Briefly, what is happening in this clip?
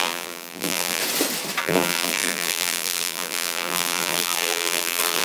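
A fabric carry bag pulled down over a collapsed pop-up display frame.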